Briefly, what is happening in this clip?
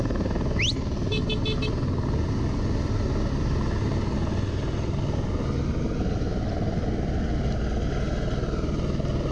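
Motorcycle engine running while riding over a rough dirt track, heard from the rider's position.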